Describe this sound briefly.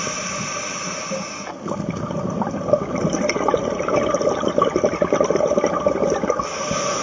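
Scuba diver breathing through a regulator underwater.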